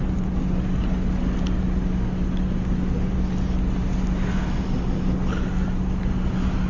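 Engine of the small passenger ferry Fukumaru running steadily, a constant low hum and rumble. Wind noise rushes over the microphone on the open upper deck.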